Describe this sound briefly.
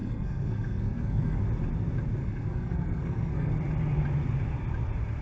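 Steady engine and road rumble heard from inside a moving car.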